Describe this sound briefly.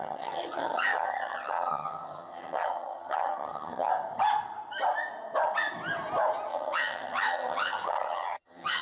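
A large dog barking loudly and over and over, in quick runs of barks that go on almost without a break, close by in a reverberant hall.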